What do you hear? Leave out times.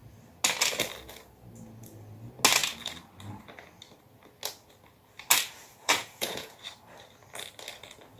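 Cardboard jigsaw puzzle pieces being sorted by hand: irregular clicks and rustles as pieces are rummaged through in the box, picked up and set down.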